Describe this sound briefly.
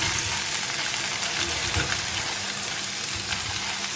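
Onions, cornflour gravy and fried chicken pieces sizzling in a nonstick frying pan while a wooden spatula stirs and scrapes through them, with occasional knocks of the spatula on the pan. The cornflour slurry is cooking down into a thick, sticky gravy.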